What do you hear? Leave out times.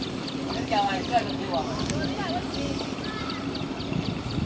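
Two water buffalo hauling a wooden plough through a flooded paddy: mud and water sloshing and splashing around their legs and the plough.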